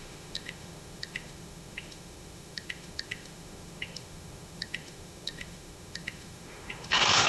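A faucet dripping into a stainless-steel sink: faint, irregular, small high plinks, often in quick pairs, over a faint low hum. Near the end comes a short, loud burst of noise lasting about half a second.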